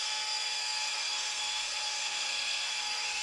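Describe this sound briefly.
Hand-held drill spinning a paddle mixer bit in a plastic bowl of thickened epoxy glue, a steady motor whine.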